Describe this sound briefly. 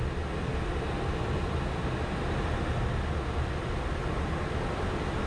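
Steady flight-deck noise of a Boeing 737 MAX 8 on the ground, its CFM LEAP-1B engines running at low power. The sound is a deep rumble with several steady tones over it, neither rising nor falling.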